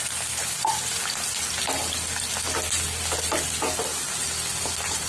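Chopped onions sautéing in oil in a frying pan, a light sizzle under the irregular scrapes and taps of a spatula stirring them.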